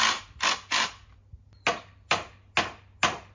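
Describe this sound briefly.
Woodworking sounds on timber.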